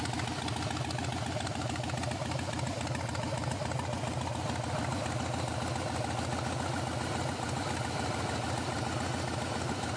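Harley-Davidson V-twin engine idling steadily through a Bassani custom exhaust, its firing pulses beating at an even rate.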